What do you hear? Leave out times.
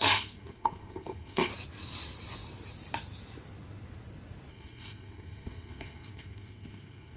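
Handling noise from a smartwatch being pulled out of the moulded plastic tray in its cardboard box.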